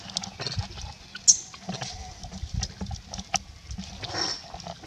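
Macaques shifting about and handling their babies: scattered small clicks and rustles over low thumps, with one sharp click about one and a half seconds in and a brief hissing sound just after four seconds.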